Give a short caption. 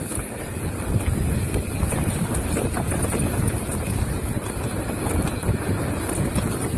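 Mountain bike descending a dirt trail at speed: steady wind noise buffeting the action camera's microphone over the rumble of knobby tyres on packed dirt, with small rattles and clicks from the bike over bumps.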